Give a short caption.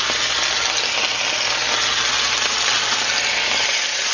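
Cubes of raw red meat being dropped into hot oil in a cast iron skillet, sizzling.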